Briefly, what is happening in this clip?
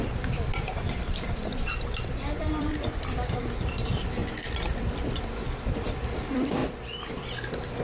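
Scattered clinks and knocks of a spoon and plates during a meal, irregular and sharp, over a steady low hum.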